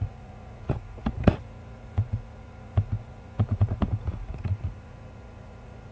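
Scattered sharp clicks and taps from working a computer's keyboard and mouse, irregular and bunched in a quick run about three to four seconds in, over a steady low electrical hum.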